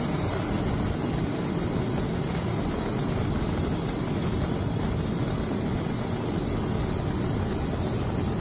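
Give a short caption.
Steady engine noise of the aircraft filming from the air, an even, unchanging rumble and hiss.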